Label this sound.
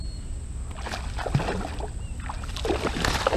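water splashing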